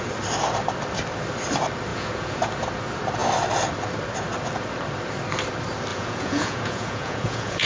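A baby handling a small plastic toy: faint scattered clicks and soft knocks, with one sharper click about seven and a half seconds in.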